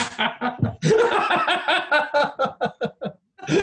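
A man and a woman laughing heartily together in quick repeated pulses, with a brief pause about three and a half seconds in.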